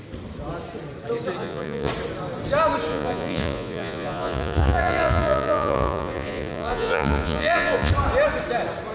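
Heavy thuds of judo players' bodies landing on the tatami mat as they grapple and go to the ground, about five seconds in and twice more a couple of seconds later, amid loud shouting from the sidelines in a large hall.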